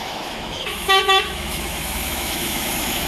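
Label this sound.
truck horn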